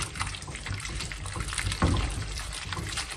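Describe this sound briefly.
Wooden spoon stirring and tossing spaghetti through a wet egg-and-pecorino cream in a stainless steel frying pan: a soft, wet, sticky mixing noise with irregular light clicks.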